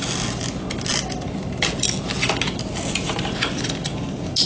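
Small clicks and rustles of hands working a servo lead loose from the receiver in an RC truck's plastic receiver box, with one sharper click near the end.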